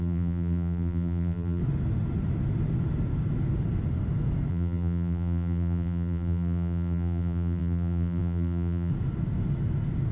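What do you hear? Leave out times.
Boeing 777-200ER cabin noise in flight: a loud, steady low rumble of engines and airflow, with a faint steady whine above it and no change throughout.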